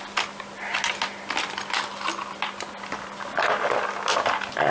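Clear plastic tackle box being handled and its lid closed: irregular light plastic clicks and taps, with a quick cluster of them a little past three and a half seconds in.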